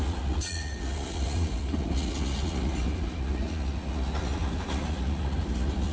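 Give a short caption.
Tank cars of a freight train rolling past close by: a steady heavy rumble of wheels on rail with clickety-clack as the wheels cross rail joints.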